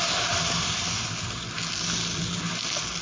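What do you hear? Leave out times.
Massage friction: hands or tools rubbing and sliding over skin, a continuous crackly rustle with many small clicks and pops.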